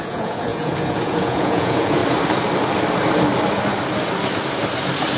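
Model railway train running on its track: a steady rumble with a faint electric-motor whir, growing louder about one and a half seconds in and easing off slightly near the end.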